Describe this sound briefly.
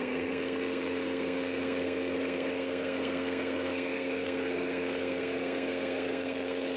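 Engine sound of radio-controlled construction models.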